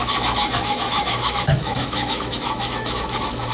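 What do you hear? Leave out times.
Wire whisk scraping steadily around a skillet while cold water is poured slowly into a hot flour roux for brown gravy, the pan hissing and sizzling. One sharp knock late on.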